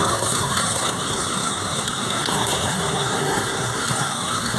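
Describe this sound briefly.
Steady low background noise with a few faint clicks.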